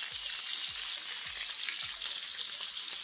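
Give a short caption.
Wild boar tomahawk steaks searing in hot sunflower oil in a ridged grill pan, a steady sizzling hiss.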